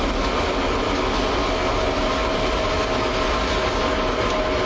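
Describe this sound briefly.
Tram running along its tracks: a steady rumble of wheels on rail with a faint steady whine on top.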